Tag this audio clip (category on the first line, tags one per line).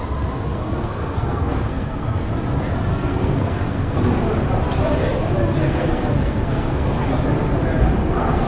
Soundscapes > Indoors
ambience
filed
interior
recording
train
underground